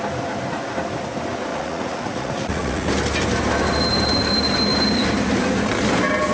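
Steel hot-rolling mill running: steel roller-table rollers and roll stands clattering and grinding as a red-hot bar passes through. A louder, deeper rumble starts about two and a half seconds in, and there is a brief thin high squeal near the middle.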